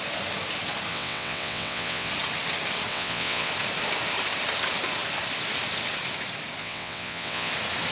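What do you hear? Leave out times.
Hailstorm: hailstones and heavy rain falling on a concrete rooftop and its outdoor furniture, a steady dense hiss with scattered sharper hits.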